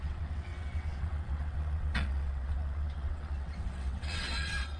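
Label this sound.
diesel locomotive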